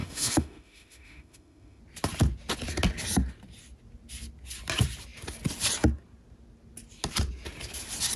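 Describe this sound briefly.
Large illustrated cards from a spellcasting deck being handled one after another.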